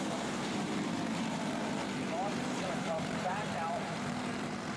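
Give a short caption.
A pack of racing karts' small engines running and revving together on the track, their pitch rising and falling as they lap.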